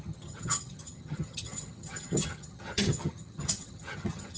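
Excited dog whining at the TV, over a run of short, sharp taps and clicks coming roughly every half second to a second.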